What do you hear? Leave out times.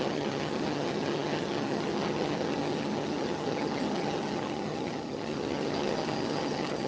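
Budapest line 2 tram running, heard from inside the car: a steady rumble of wheels on rail with thin, steady wheel squeal tones.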